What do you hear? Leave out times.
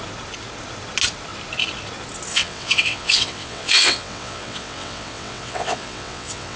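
Plastic case of a third-party Canon LP-E6 camera battery pack clicking and cracking as it is pried apart by hand: scattered sharp snaps.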